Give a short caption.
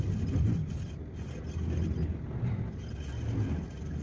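Okuma Cavalla fishing reel being cranked to wind line onto its spool: a low whirring rumble that rises and falls unevenly.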